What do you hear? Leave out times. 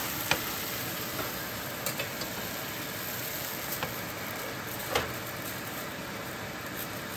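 Bánh xèo crepe batter sizzling in a hot nonstick frying pan.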